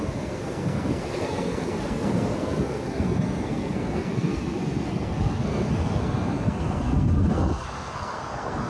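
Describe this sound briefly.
Surf breaking and washing up a sandy beach, with wind buffeting the microphone.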